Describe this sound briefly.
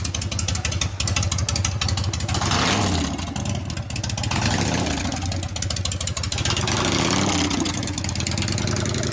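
Harley-Davidson 80 cubic inch Evolution V-twin motorcycle engine running on a road test, its pitch climbing and dropping several times as it is revved up through the gears.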